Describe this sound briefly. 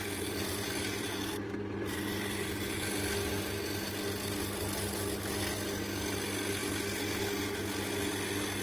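Roughing gouge cutting an oak blank spinning on a wood lathe: a steady rasping hiss of wood being roughed down to round, over the lathe motor's steady hum.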